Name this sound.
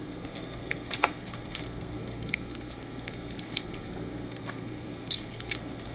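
cat eating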